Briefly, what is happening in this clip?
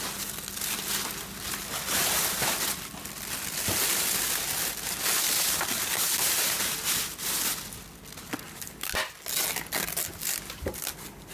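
Foam packing sheet and plastic wrap rustling and crinkling in irregular bursts as a black plastic part is unwrapped by hand.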